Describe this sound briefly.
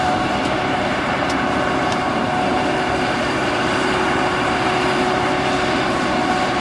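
Steady machine hum of running aircraft machinery, a constant whine over a noise bed that does not change.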